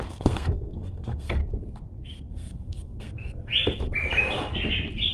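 Drafting ruler and paper being handled: light taps and rustles. A few short high chirps come about halfway through, and a denser run of them fills the last two seconds.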